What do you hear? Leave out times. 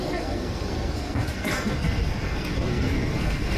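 Running passenger train heard from inside the coach: a steady low rumble with a few sharp knocks spread through it, under indistinct voices of people talking.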